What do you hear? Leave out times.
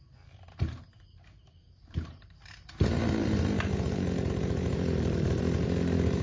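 Kawasaki TJ27 brush cutter's small two-stroke engine being pull-started: two short pulls of the recoil starter.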